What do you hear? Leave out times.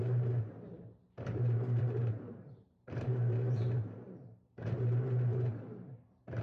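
Electrossul 15 kg top-loading washing machine agitating in an empty tub.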